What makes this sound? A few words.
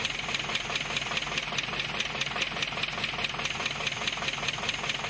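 folding machine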